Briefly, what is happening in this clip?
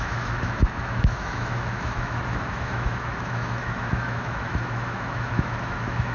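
Metal lid of a Brinkmann Smoke'N Grill smoker knocking as it is handled.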